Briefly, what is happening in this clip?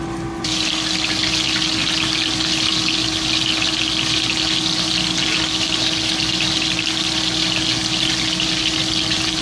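Coated puffer fish pieces frying in hot oil in a cast-iron skillet.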